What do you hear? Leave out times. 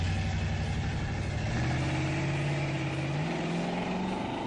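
The engine of a late-1970s square-body full-size SUV runs at a steady low note.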